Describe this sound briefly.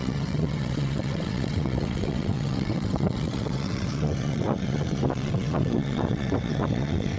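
Tractor's diesel engine running steadily, with a steady low hum throughout, while it pulls a trolley loaded with soil and rubble.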